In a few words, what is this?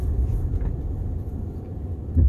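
car interior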